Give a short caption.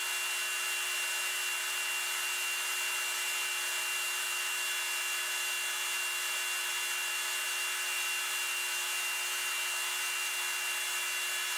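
CNC-converted Proxxon MF 70 micro milling machine cutting aluminium with a fine cutter: a steady spindle whine with a high tone over the hiss of the cut.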